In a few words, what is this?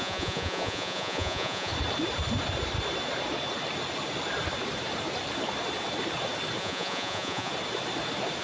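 river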